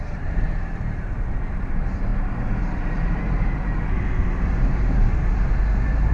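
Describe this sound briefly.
Lorry engine and road noise heard from inside the cab while driving.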